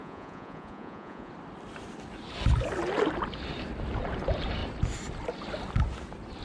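Steady rush of the river current around a wading angler. About two seconds in, loud irregular rustling and thumps start as a fabric jacket sleeve rubs against the body-worn camera's microphone while the fly line is handled.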